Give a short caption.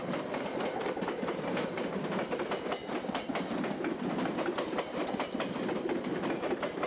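Electric passenger train running on the rails, a steady wheel-on-rail noise with a hum.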